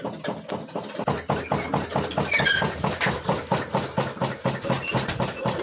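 Diaphragm-piston hot-air Stirling engine running with a fast, even puffing beat, the air leaking out through internal leaks with each stroke; it gets louder about half a second in. Short high squeaks sound over it a few times.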